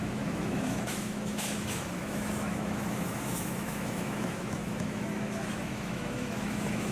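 Steady hum and background noise of a grocery store, with a few soft rustles and clicks about one, one and a half and three and a half seconds in as a bread roll is dropped with metal tongs into a thin plastic bag.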